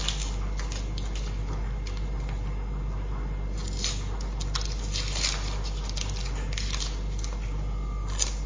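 Onions and tomatoes being cut with a kitchen knife: irregular, crisp slicing and crunching strokes, about ten spread unevenly, over a steady low hum.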